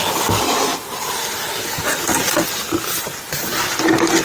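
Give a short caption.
Cardboard box and packing being handled and pulled open.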